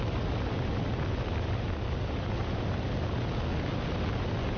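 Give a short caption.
Luscombe light airplane in flight, heard from a wing-mounted camera: a steady rush of wind over the microphone with a low engine and propeller drone beneath it.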